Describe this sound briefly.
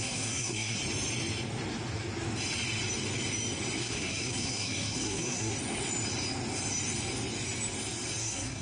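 Odakyu 30000 series EXE Romancecar train passing over a level crossing.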